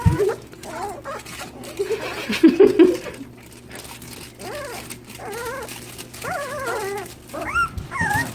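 A litter of Vizsla puppies whining and whimpering, many short wavering cries overlapping one another. About two and a half seconds in comes a brief burst of louder yaps, and a soft thump sounds near the start.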